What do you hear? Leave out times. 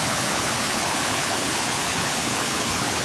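Steady rushing of white water from the Nunobiki Falls cascading over rock, dipping briefly in level a few times.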